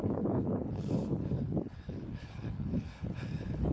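Wind buffeting the camera microphone, an uneven low rumble that rises and falls in gusts.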